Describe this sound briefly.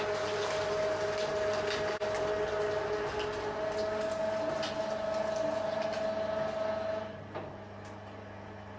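A 2 hp electric sugarcane juice machine crushing a bundle of cane between its three stainless steel rollers: loud grinding with a steady whine and crackling clicks from the stalks.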